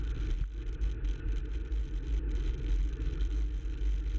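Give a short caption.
Wind buffeting the microphone of a handlebar-mounted camera on a moving road bike, a loud steady rumble mixed with tyre and road noise and scattered clicks and rattles from road vibration.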